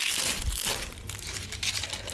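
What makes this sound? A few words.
papad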